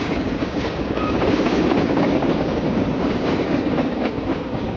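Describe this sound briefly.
Freight train of tank cars rolling past close by: a steady rumble with the wheels clacking over the rail joints.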